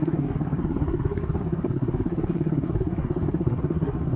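Motorcycle engine running steadily at low revs in slow traffic, with a rapid, even putter.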